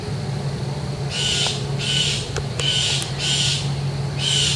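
A bird giving five short, harsh, raspy calls, one after another.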